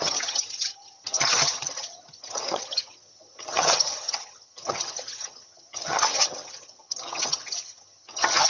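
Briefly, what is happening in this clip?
Electrolux Silent Control 16 kg top-loading washing machine agitating a load of sneakers in soapy water.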